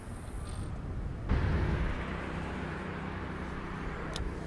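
Steady traffic noise from the highway bridge, a low hum that starts suddenly about one and a half seconds in, with a single sharp click near the end.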